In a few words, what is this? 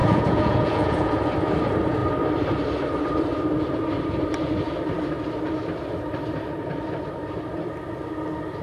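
electric locomotive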